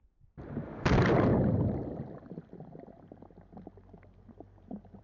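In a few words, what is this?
splash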